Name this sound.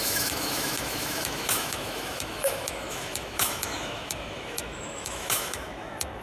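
clicks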